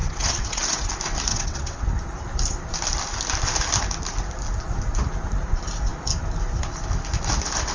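Foil crisp packets crinkling in irregular short bursts as hands dig into them for chips, over a low steady hum.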